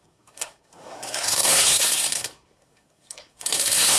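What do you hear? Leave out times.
Brother 260 double-bed knitting machine.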